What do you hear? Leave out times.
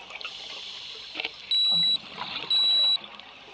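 Scuba diver breathing through a regulator underwater.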